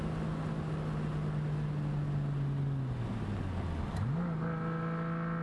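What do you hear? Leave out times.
Triumph GT6+ straight-six engine heard from inside the cabin, cruising at steady revs.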